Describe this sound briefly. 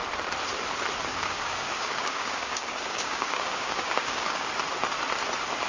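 Steady rain: an even, unbroken hiss with faint individual drop ticks scattered through it.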